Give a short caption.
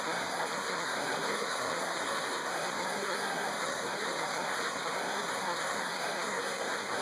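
Waterfall and rapids rushing over rock: a steady, unbroken rush of white water.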